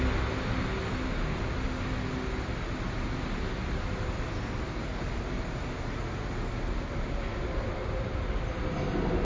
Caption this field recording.
MRT station, On the platform waiting, (Sound and Taiwan -Taiwan SoundMap project/SoundMap20121129-13), Binaural recordings, Sony PCM D50 + Soundman OKM II